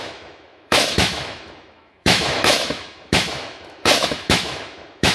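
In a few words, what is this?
gunshot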